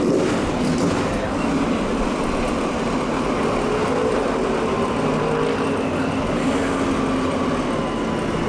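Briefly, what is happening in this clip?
Time-attack race car's engine running at low revs as the car creeps along at walking pace, a steady low drone.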